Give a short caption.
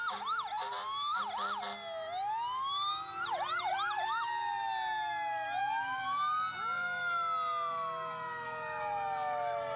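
Several fire engine sirens sounding at once as the trucks pass: fast yelping warbles and slow rising-and-falling wails over long, slowly falling tones.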